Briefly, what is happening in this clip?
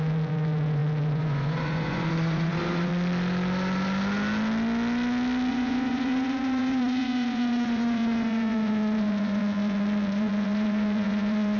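Motorcycle engine heard from an onboard camera while lapping a race track, with wind rush over the microphone.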